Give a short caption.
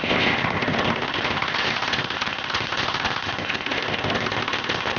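Small diesel engine of a homemade power weeder running under load as it drags cultivator tines through dry soil, with a rapid, steady knocking beat.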